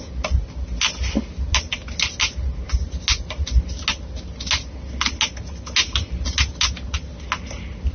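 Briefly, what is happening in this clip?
Hand screwdriver backing screws out of an e-bike battery pack's plastic case: a run of irregular sharp clicks and ticks from the tool, screws and case.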